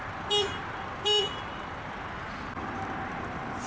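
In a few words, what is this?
car horn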